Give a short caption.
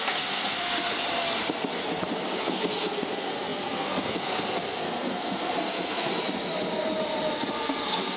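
New York subway R160 trains: one pulls out with its traction motors whining in stepped tones that rise in pitch over rumbling wheels on rail.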